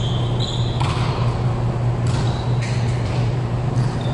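Sneakers squeaking on the hardwood court floor at the start and again near the end, with a single sharp hit about a second in. A steady low hum runs underneath.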